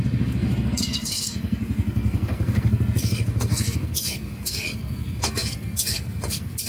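Metal spatula clinking and scraping against a steel kadai as bori (lentil dumplings) fry in hot oil, in several short bursts. Under it runs a steady low rumble, the loudest thing throughout.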